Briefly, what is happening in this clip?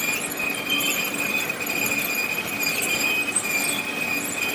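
Automatic horizontal band saw cutting stainless steel bar: a steady high-pitched squeal from the blade in the cut, over the machine's lower running hum.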